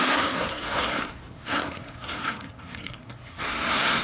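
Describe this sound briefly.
Ice cubes clattering and crunching against each other and the plastic tub as a husky rolls and wriggles in them, in repeated bursts.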